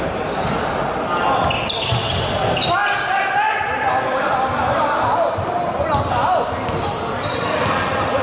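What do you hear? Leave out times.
A basketball bouncing on a hardwood gym floor in a large, reverberant hall, with players' voices calling out and short high squeaks throughout.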